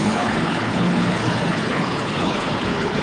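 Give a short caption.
Steady rumble and hiss of road and engine noise inside a moving vehicle, holding at an even level.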